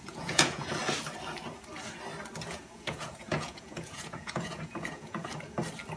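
A cooking utensil working scrambled eggs in a skillet: irregular light clicks and taps against the pan.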